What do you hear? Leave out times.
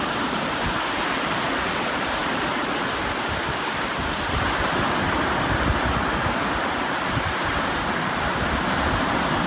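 Small ocean waves breaking and washing up a flat sandy beach: a steady surf rush that swells and eases as the sets roll in. Light wind rumbles on the microphone.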